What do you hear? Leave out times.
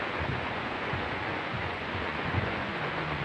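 Heavy rain falling steadily on foliage and surfaces, an even hiss.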